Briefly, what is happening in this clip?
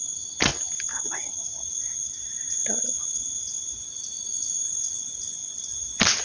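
Steady high-pitched chorus of night insects.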